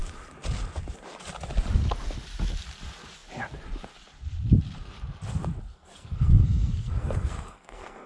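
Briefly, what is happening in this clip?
Footsteps and the swish of dry prairie grass brushing against legs as a person walks through a field, irregular throughout.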